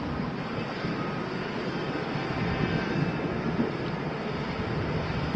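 Diesel engines of a Volvo crawler excavator and a wheel loader running steadily together, a continuous low drone of heavy earthmoving machinery.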